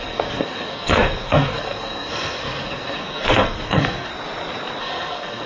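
Four sharp thumps in two quick pairs from a martial artist's fast, powerful movements on a wooden floor.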